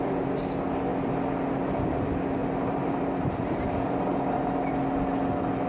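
Steady low hum of a ship's engine with a constant drone, and one short knock about halfway through.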